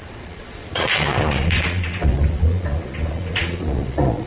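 Pool break shot about a second in: the cue ball cracks into the racked balls, followed by a scatter of clacks as the balls hit each other and the cushions, over a low rumble of balls rolling across the table.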